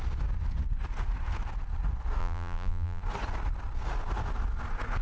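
Strong, gusty wind buffeting the microphone: a loud, continuous low rumble with a hiss above it that rises and falls with the gusts, swelling a little past halfway.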